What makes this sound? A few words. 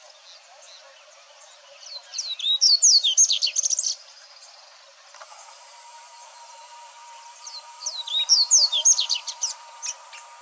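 songbird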